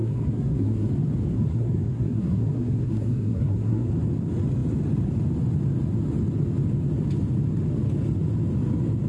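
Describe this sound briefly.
Steady low rumble of a jet airliner's engines and rushing airflow as heard inside the cabin, on descent toward landing with the flaps extended.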